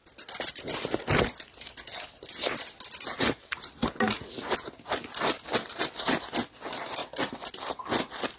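Ice scoop clearing slush and ice chips from a fishing hole: a quick, irregular run of crunchy scrapes and clinks of ice.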